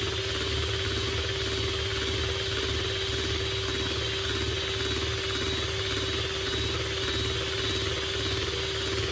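Electric hand mixer running steadily, its beaters whisking a runny cream and condensed-milk mixture in a plastic bowl, with an even motor hum. Near the end the sound abruptly becomes louder.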